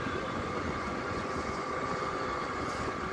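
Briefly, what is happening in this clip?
Engine of a two-wheeler running steadily while riding through the street, with road and wind noise.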